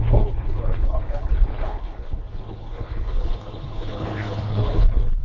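Extra 330SC aerobatic plane's engine and propeller droning steadily overhead as it climbs vertically, with wind buffeting the microphone. The engine tone fades out about four and a half seconds in as the plane draws away.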